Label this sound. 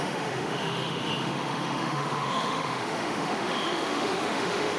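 electric train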